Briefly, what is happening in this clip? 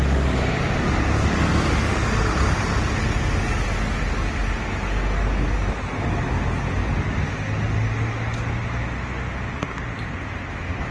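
Road traffic passing on a street: a steady rumble of vehicle engines and tyres that swells and eases as vehicles go by.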